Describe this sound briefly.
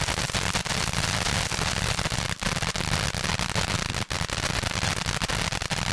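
Cutting Edge 'Watching You' fountain firework catching and spraying, a steady loud hiss with fast, dense crackling.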